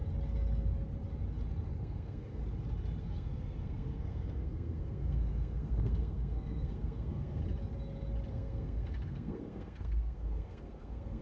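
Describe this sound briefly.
Steady low rumble of a passenger ferry's engines heard from the open outside deck, with wind gusting on the microphone and a faint steady hum above it.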